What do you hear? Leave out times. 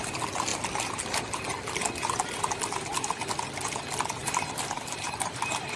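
Hooves of a column of horses clip-clopping on a paved street at a walk, many hoofbeats overlapping in an irregular patter.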